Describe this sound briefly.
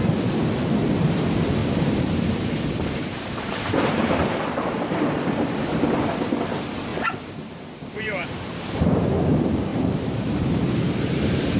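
Thunderstorm downpour: heavy rain hissing steadily, with thunder rumbling through it in several deep swells that build and fade.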